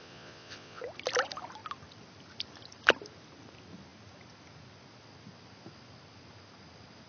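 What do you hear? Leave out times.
Handling noises at the side of a plastic fishing kayak while a hooked smallmouth bass is unhooked.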